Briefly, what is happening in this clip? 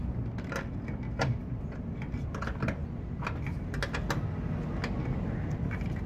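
Irregular light clicks, taps and rustles of hands working foam-sleeved wiring and trim parts against a car's bare inner door panel.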